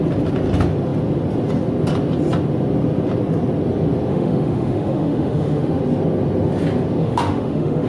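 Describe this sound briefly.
Propane forge burner running with a steady roar, with a few light knocks and clanks of tools and metal.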